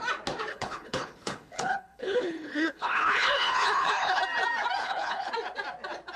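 A group of men and women laughing together around a card table. A run of sharp taps and knocks comes first, and the laughter swells loud and full about two and a half seconds in.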